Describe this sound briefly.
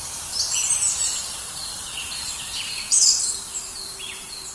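Many birds chirping and calling at once, in quick high calls with a few louder bursts, over a low, steady outdoor rumble.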